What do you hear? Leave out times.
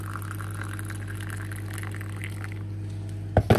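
Hot water poured from a kettle into a ceramic mug. The pitch of the pour rises steadily as the mug fills, over a steady low hum.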